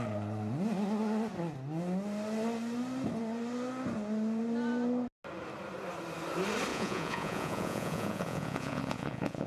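Skoda Fabia rally car at full throttle, its engine note climbing in steps through quick upshifts as it accelerates away. After an abrupt cut, another rally car's engine comes in, dipping and rising again near the end as it brakes and accelerates.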